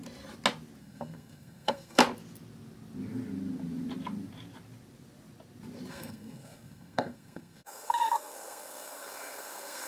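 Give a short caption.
Several sharp clicks of small brass hardware being handled and fitted to a wooden frame, with a low wavering sound between them.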